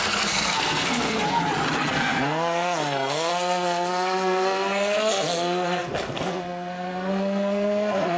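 Volkswagen Polo R5 rally car driven hard on tarmac: tyre and engine noise at first, then the engine note dips and climbs back about two and a half seconds in and holds high with small steps at gearchanges. A few sharp cracks come around five and a half seconds in, and the sound cuts out for a moment near the end.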